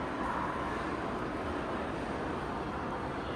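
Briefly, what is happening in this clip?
Steady street background noise, mostly road traffic, with faint distant voices.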